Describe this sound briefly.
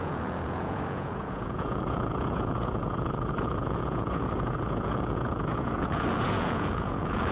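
Drag-race engines running loud at full throttle.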